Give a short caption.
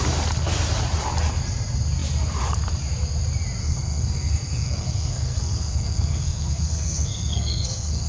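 Steady outdoor insect chorus: a continuous high-pitched buzzing in two even bands, over a low steady rumble, with a few short chirps and light rustles.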